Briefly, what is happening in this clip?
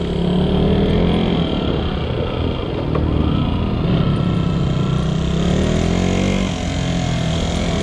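Motorcycle engine running under load on a rough dirt trail, its pitch rising and falling as the throttle is worked.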